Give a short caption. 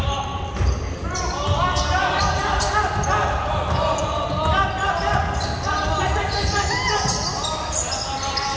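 A basketball being dribbled on a hardwood gym floor during play, amid indistinct voices of players and spectators in the gym.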